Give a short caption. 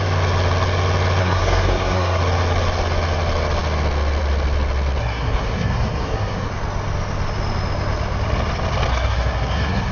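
6.5 L turbo-diesel V8 of a 1996 Chevy K1500 running under load through a straight-piped 4-inch turbo-back exhaust.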